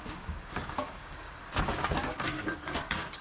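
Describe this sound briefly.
Empty drink cans and glass bottles clinking and clattering as they are rummaged through and pulled out of a bin, with irregular knocks and a few louder thumps.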